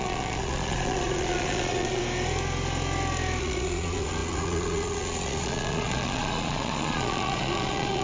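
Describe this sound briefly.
Balkancar Record off-road forklift's engine running steadily as the machine drives over rough ground, with a whine that wavers gently in pitch.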